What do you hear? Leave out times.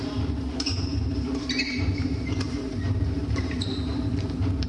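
Badminton rally.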